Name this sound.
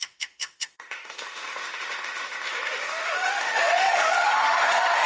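clock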